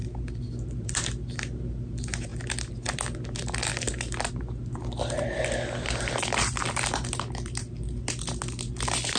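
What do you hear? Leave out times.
A trading card booster pack being torn open and handled, its wrapper crackling irregularly with sharp clicks and short tearing sounds.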